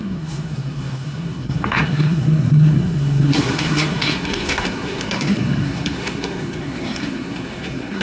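Monitor stand parts being handled and fitted together, the metal base plate screwed onto the stand's pole. There is a knock about one and a half seconds in, a run of small clicks and rattles a little after, and two sharp clicks near the end, over a steady low hum.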